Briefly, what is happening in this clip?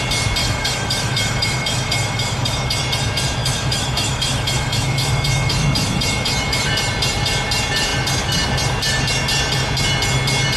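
A train rolling past, its wheels clicking over rail joints in a quick, even rhythm.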